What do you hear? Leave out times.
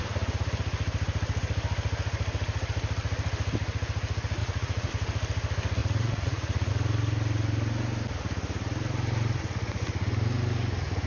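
CFMoto ZForce 950 side-by-side's V-twin engine running steadily under load as it crawls over a rough, wet trail, the pitch wavering with the throttle.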